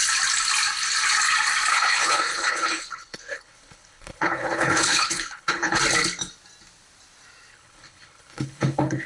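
Water poured from a plastic jug into the stainless-steel jug of a soup maker, a steady pour of about three seconds. Then two short, louder splashes about a second apart as chopped potato and carrot are dropped into the water.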